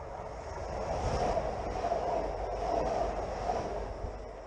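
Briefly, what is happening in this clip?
Electric commuter train passing along the track.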